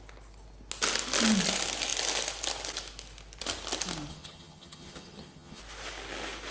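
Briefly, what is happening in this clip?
Plastic popcorn bag crinkling in bursts as a hand rummages in it.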